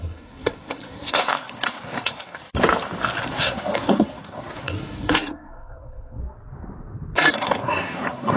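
Kick scooter wheels rolling on rough asphalt, with a string of sharp clacks and bangs as the scooter rides up and lands off a wooden kicker ramp and as it hits the road in a fall.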